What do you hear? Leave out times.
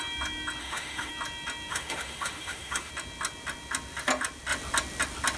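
Weimar Uhren wall clock movement ticking faintly and steadily.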